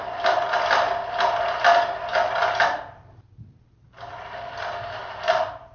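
A ball rattling as it rolls around a plastic circular track cat toy, with a steady hum under the clicking. It runs for about three seconds, stops briefly, then runs again for about two seconds.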